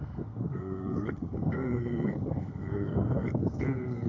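A drawn-out, mid-pitched call repeated four times, about a second apart, each held for about half a second at a steady pitch, over a low outdoor rumble.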